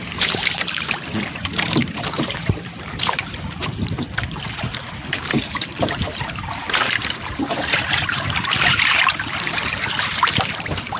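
Wind on the microphone and water lapping around a small wooden outrigger boat, with scattered knocks and handling noises as the handline is worked.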